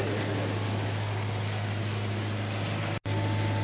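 A steady low hum under a noisy hiss, with a brief dropout to silence just past three seconds.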